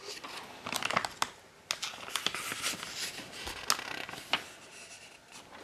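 Pages of a Lego instruction booklet being turned and handled: irregular papery rustling with a few sharp crinkles and snaps.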